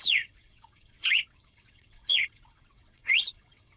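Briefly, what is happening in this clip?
Galo de campina (red-cowled cardinal) singing.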